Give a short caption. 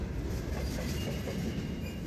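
A freight train of covered hopper wagons rolling past: loud, steady wheel and rail rumble with the clickety-clack of wheels over rail joints, and short high-pitched squeals that come and go.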